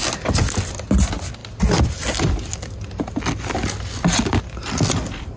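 Cardboard box flaps and Halloween decorations being rummaged through by hand: rustling and crinkling with scattered light knocks, the loudest about two seconds in, growing quieter toward the end.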